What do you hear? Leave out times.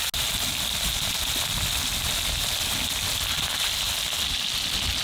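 Turmeric-coated rohu fish pieces frying in hot oil in a kadai: a steady, dense sizzle.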